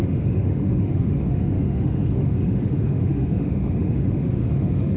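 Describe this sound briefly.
Jet airliner cabin noise during the climb after takeoff: a steady, loud low rumble of the engines and rushing air, heard from inside the passenger cabin.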